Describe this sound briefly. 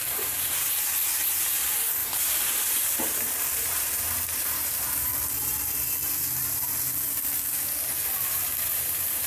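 Fish vorta sizzling as it dry-fries in a black wok over a turned-up gas flame, being browned and crisped, stirred now and then.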